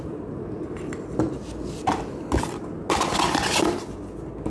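Small plastic figure parts being handled and set down on a tabletop: light clicks and taps, a few scattered ones, then a quick cluster of louder taps near the end.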